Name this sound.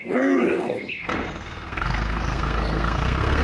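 engine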